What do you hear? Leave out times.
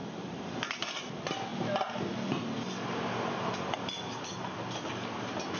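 Busy stall-kitchen clatter: metal ladles and utensils clinking and knocking against steel pots and china bowls and plates, many short sharp clinks over a steady background din.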